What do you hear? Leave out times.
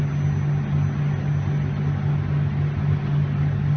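Steady low hum of the pool hall's machinery.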